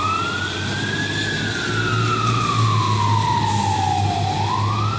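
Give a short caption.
Fire engine sirens. A fire truck's siren wails, slowly rising and falling, over the low rumble of its engine.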